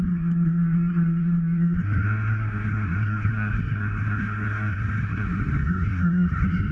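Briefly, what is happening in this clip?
Snowmobile engine running steadily at trail-cruising speed, its pitch easing down and climbing back up several times as the throttle is eased and reapplied.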